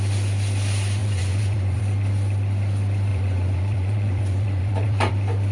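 Steady low electrical hum, with a sharp click near the end as a small toy car is set down on the metal tray of a shop scale.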